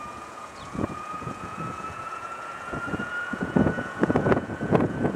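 Boeing 757-223's Rolls-Royce RB211 turbofans spooling up to takeoff thrust at the start of the takeoff roll: a whine of two pitches that rises slowly, with a gusty low rumble growing louder from about three and a half seconds in.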